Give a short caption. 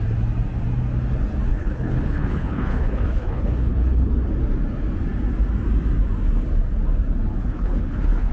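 Steady rumble of city road traffic, with no distinct event standing out.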